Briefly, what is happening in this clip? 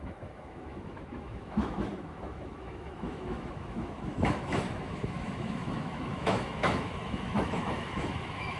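JR East 209 series electric commuter train pulling into the platform.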